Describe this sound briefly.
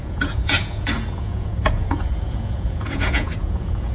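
Metal fork scraping and clinking against a frying pan as food is turned in it. A few sharp clinks stand out.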